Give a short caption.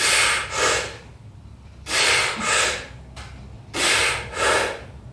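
A man breathing forcefully in time with seated cable-row reps.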